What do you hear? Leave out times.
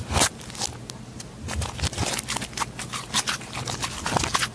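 Hands kneading, stretching and poking a thick slime, giving irregular squishy crackles and small clicking pops, with louder clusters now and then.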